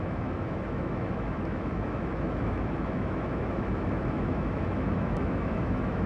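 Steady jet airliner engine noise, an even low rumbling hiss with no change in pitch.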